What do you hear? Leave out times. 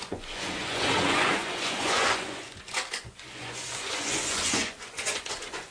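OSB sheets being slid off a stack and handled: several scraping slides of board over board, with knocks and thumps in between as the sheets are lifted and stood against a wall.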